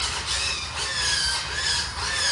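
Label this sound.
servo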